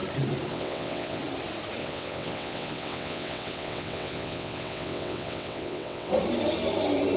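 Steady rushing and hissing of water from the ride's artificial waterfalls and channel, with a low steady hum joining about four seconds in. People's voices break in near the end.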